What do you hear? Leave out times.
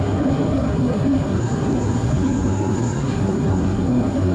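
Alstom Dubai Metro train running between stations, heard from inside the car: a steady rumble with a constant motor hum.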